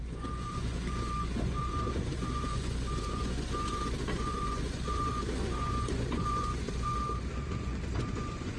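Vehicle backup alarm beeping steadily at one pitch, about one and a half beeps a second, over the low running of the vehicle's engine, with a few clicks and knocks.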